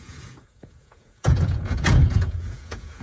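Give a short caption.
Knocks, clicks and handling noise of someone climbing into a small wooden truck camper.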